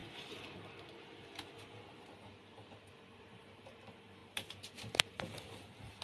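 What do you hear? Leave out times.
Handling noise.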